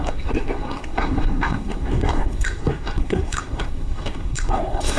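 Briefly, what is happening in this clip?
A person slurping a mouthful of noodles.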